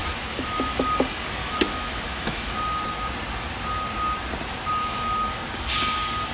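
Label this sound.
warning beeper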